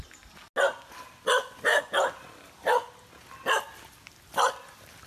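Village dogs barking, about eight sharp barks spaced half a second to a second apart, starting about half a second in.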